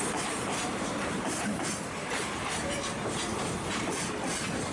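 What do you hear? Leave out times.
JR Freight DD51 diesel-hydraulic locomotive running as it hauls a freight train by.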